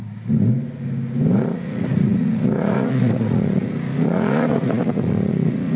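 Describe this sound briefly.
Nissan Armada's 5.6-litre V8 heard at the tailpipe through an aftermarket Magnaflow exhaust: idling steadily.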